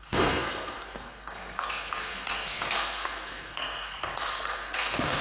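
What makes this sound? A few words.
table tennis ball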